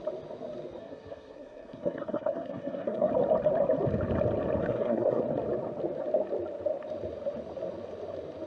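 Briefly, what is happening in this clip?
Underwater sound of a scuba diver's breathing.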